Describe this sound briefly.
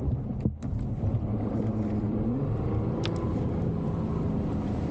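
Outboard motor running under way.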